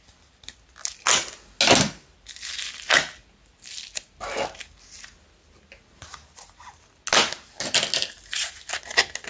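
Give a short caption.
Hands crumbling and tearing a crumbly, sand-like slime and handling small plastic tubs of slime. The sound is irregular crackly tearing and crunching in quick, uneven bursts, with a few sharp clicks.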